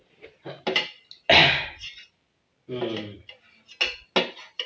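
Brief wordless voice sounds and breaths, a few separate bursts each about half a second long, with several short sharp clicks near the end.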